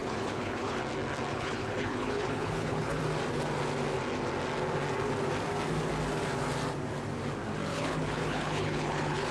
Hudson Speedway - Supermodified Feature Race
The feature race for the 18 SMAC 350 Supermodifieds. Since they have to be push started it takes awhile for the race to actually start.